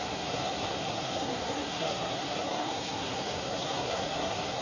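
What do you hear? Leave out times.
Heavy rotator wrecker's diesel engine running steadily, driving the boom hydraulics while the boom lifts and rolls a loaded tanker trailer.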